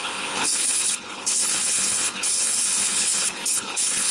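Airbrush gun blowing air onto a small N-scale model-train wheelset to dry it after cleaning: a hiss of air in a few long blasts with brief breaks, starting about half a second in.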